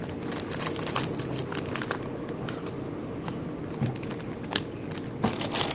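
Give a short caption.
Thin plastic pouch of McDonald's apple slices crinkling as it is handled and torn open.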